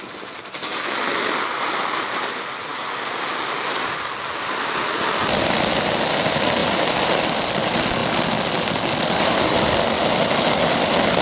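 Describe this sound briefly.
Water from a garden hose spraying onto a Quechua MH100 Fresh & Black tent's flysheet, making artificial rain that hisses and patters steadily on the fabric.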